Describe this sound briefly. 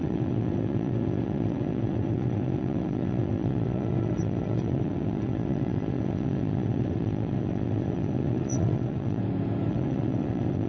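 Cat motor grader's diesel engine running steadily, heard from inside the cab, with a couple of brief clicks.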